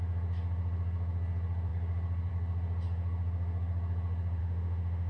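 A steady low hum, even in level throughout, with a couple of faint light ticks.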